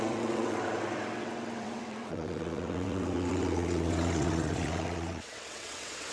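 Classic car engines running as the cars drive past: a steady, loud engine note whose pitch changes abruptly about two seconds in and cuts off about five seconds in, leaving a hiss.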